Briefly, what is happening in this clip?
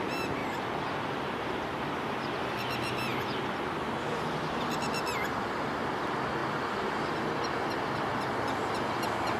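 Red-wattled lapwing alarm calls.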